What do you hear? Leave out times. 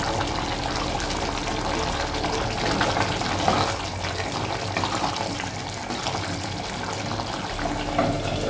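Metal ladle stirring through thick, simmering beef stew in a stainless steel pot, a soft liquid sloshing.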